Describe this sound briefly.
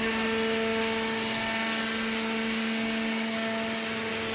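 Horizontal hydraulic baler's motor and hydraulic pump running with a steady hum.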